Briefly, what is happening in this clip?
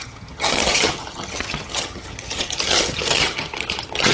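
Plastic courier mailer bag crinkling and rustling as it is handled and cut open with a small folding blade.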